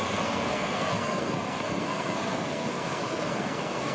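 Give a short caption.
Mack snowplow truck's diesel engine running under load as it pushes snow with its front plow.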